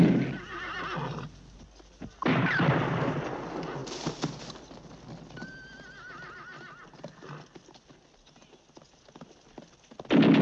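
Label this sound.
machine gun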